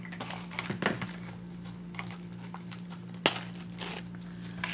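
Beaded jewelry being handled: a few brief clicks and rustles as bracelets are set down and picked up, over a steady low hum.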